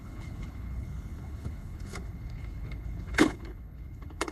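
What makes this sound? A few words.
knock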